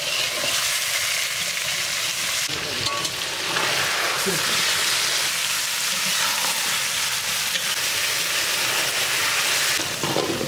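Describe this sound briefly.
Food frying in hot oil in a cooking pot and being stirred, with the scrape of the spatula against the pot.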